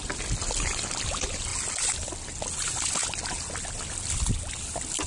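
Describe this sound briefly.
Water trickling and splashing off a wet cast net as it is hauled and handled in shallow water and mud, with scattered short, sharp squelches and slaps.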